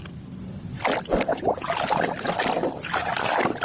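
Muddy, foamy water sloshing and splashing in a basin as a plastic toy truck is swished through it by hand. The splashing starts about a second in and goes in irregular bursts of strokes.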